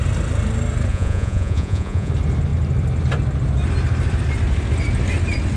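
An engine running steadily with a low, even rumble, with a single short click about three and a half seconds in.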